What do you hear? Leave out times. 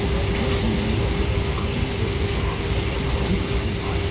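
Steady cabin ventilation noise inside a parked Boeing 777-300ER, with a constant mid-pitched hum over a low rumble.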